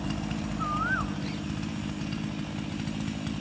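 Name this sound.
koel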